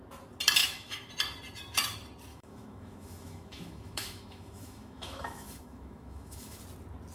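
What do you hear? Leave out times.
Kitchen clatter.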